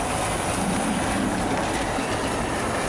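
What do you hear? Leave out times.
Bachmann S&D 7F OO gauge model steam locomotive running light round the layout track: a steady mechanical running noise from its motor and wheels on the rails.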